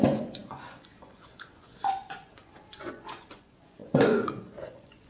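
Close-up eating sounds of a man chewing a mouthful of curry noodles, with two short throaty sounds, one at the start and one about three and a half seconds in.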